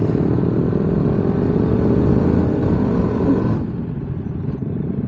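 Motorcycle engine running at road speed with wind and tyre noise, heard from a camera mounted on the bike; it turns quieter about two-thirds of the way through.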